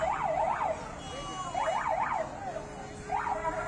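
Police siren yelping: fast up-and-down sweeps, about five a second, sounding in three short spurts with brief breaks between them, over the low noise of traffic.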